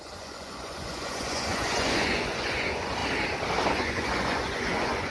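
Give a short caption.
Electric train passing at speed.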